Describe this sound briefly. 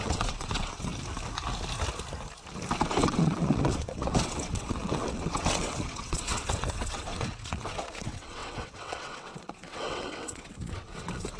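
Wind rushing over the microphone with constant rattling and knocking from riding fast down rough ground.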